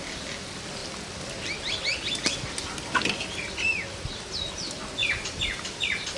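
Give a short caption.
Small birds chirping outdoors.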